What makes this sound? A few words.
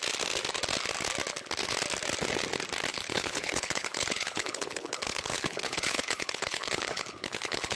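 firework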